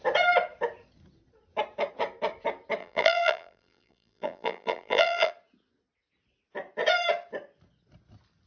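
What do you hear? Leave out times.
Chicken cackling.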